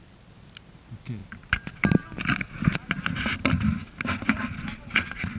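Handling noise on the camera: sharp knocks and a scraping, rustling clatter as it is moved and swung round, starting after a quiet second and a half.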